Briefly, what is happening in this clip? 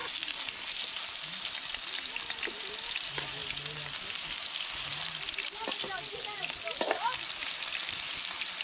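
Vegetable slices frying in hot oil in a metal pan over a wood fire: a steady crackling sizzle, with occasional knocks and scrapes of a metal ladle turning them in the pan.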